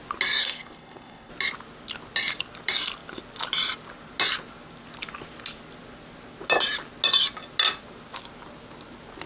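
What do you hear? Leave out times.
Spoon clinking and scraping on a plate, with eating and chewing: a string of short, irregular clicks and a few louder scrapes, the loudest close together late on.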